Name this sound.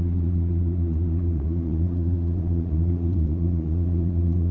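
airliner cabin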